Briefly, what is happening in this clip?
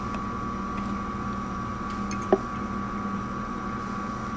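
Scattered sharp clicks and taps of a plastic reagent dropper bottle and a glass Erlenmeyer flask being handled.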